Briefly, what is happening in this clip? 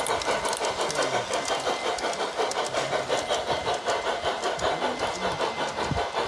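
Large-scale garden-railway model train rolling past close by, its wheels clicking rapidly and evenly over the track joints.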